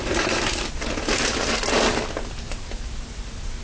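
Crinkling and rustling of packaging being handled, strongest in the first two seconds and then fading.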